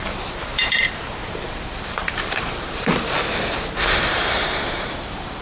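Flintknapping tools being handled: two sharp, ringing clinks about half a second in as the antler and stone tools are picked up from the pile, then scattered light clicks and a brief rustle of handling. Near the end come a few sharp clicks as an antler tine flaker is set against the edge of the flint arrowhead.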